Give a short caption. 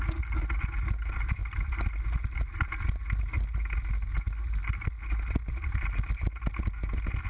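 Constant low wind rumble buffeting a bike-mounted camera's microphone on a fast mountain-bike descent, over a dense run of rattles and knocks from the bike bouncing over a rocky dirt trail.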